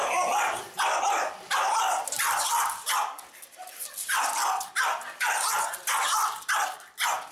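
French bulldog barking repeatedly, short loud barks coming about one to two a second, at a remote-control toy car driving near her.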